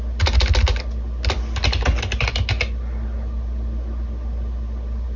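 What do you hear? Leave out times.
Typing on a Logitech computer keyboard in short bursts.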